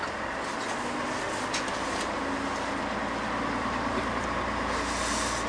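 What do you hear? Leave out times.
Diesel railcar (Tango Railway KTR8000 'Tango no Umi') heard from inside the passenger car.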